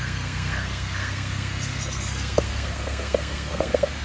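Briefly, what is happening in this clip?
Low wind rumble on the microphone outdoors.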